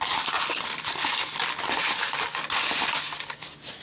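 Small folded kraft-paper envelopes rustling and crinkling as they are handled, a dense run of papery crackles that stops shortly before the end.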